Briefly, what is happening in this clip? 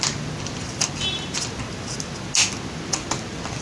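Scattered light clicks and taps from hands handling a small balsa-stick toy crossbow and its rubber bands on a wooden tabletop, with a few sharper clicks.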